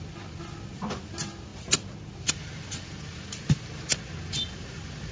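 About eight sharp, short clicks and taps at uneven intervals, the loudest about one and a half seconds in. They come from a small metal tool being handled against a smartphone during screen-protector fitting.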